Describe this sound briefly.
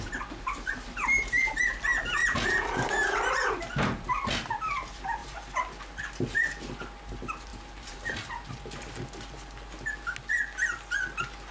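Bichon Frisé puppies whimpering and squealing in quick high-pitched squeaks, crowding their mother to nurse.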